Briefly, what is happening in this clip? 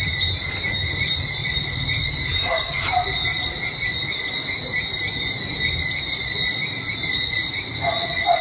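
Steady chorus of insects, a high pulsing trill that runs on without a break.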